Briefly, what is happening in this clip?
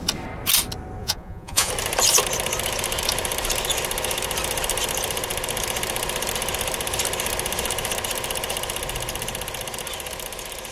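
A few sharp clicks and knocks.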